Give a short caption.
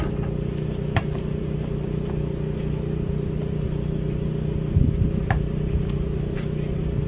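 A steady low mechanical hum, with a few scattered thuds and sharp knocks from a basketball being bounced and shot at a hoop on a dirt court.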